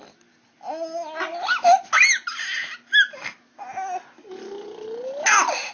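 Baby babbling and laughing in short, high-pitched bursts, with a long rising squeal about four and a half seconds in.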